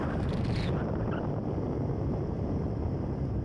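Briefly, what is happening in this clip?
Wind rushing over the microphone on a moving motorcycle, with the engine and tyre noise as a steady low rumble underneath.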